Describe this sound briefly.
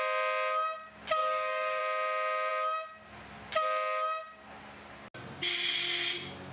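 Motorcycle horns sounded in alternating sets of three or four blasts. One set is the Honda Shadow 1100's original twin electric horns, giving a two-note beep. The other is the Euroblast 142 dB semi-air horn, giving a lower, harsher and brassier single-note blare.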